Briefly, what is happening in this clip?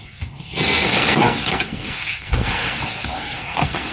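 Rustling and shuffling of someone moving about.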